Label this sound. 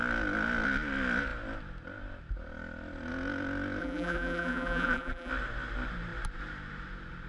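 motorcycle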